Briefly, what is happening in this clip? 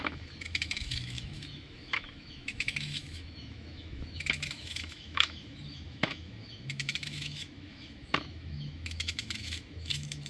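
Knife slicing an onion held in the hand, a run of short sharp clicks as the blade cuts through.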